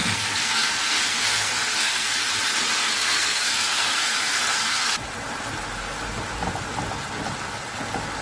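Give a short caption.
Minced meat sizzling in oil in a non-stick frying pan, stirred with a wooden spatula that scrapes and taps against the pan now and then.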